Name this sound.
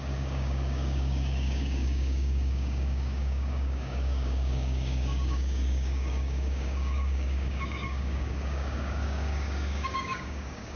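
truck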